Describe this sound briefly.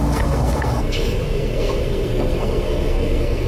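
Scattered light clicks and knocks of footsteps and objects being handled.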